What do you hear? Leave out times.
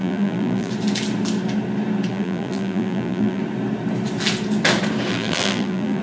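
Food and containers being moved around in an open refrigerator: scattered knocks and clinks.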